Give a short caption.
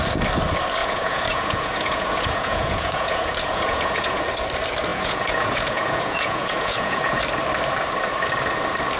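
Garden-scale model train running along its track, heard from on board: a steady electric motor and gear hum with irregular sharp clicks as the wheels cross rail joints and points.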